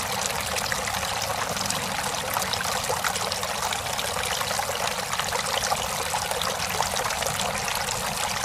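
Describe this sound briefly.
Water spilling from the tiers of a Kenroy Home Tucson three-tier garden fountain and splashing steadily into its bowls.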